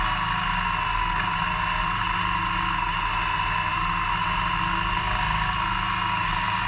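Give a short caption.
Motorcycle ridden at road speed: the engine running under way with steady wind and road noise.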